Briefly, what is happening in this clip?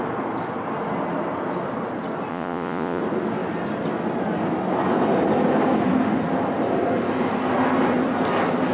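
Jet airliner's turbofan engines on landing approach with gear down.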